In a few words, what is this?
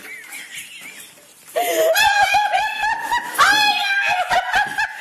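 laughter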